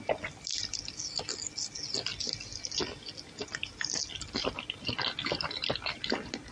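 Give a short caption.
A person chewing soft gummy jelly candies.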